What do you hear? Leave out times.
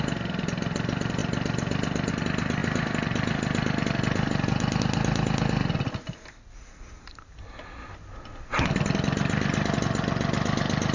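McCulloch Mac 32cc two-stroke string-trimmer engine, converted for a radio-controlled plane, running an 18x6 propeller through a muffler with its spark-arrestor screen removed. The throttle is opened up and eased back several times.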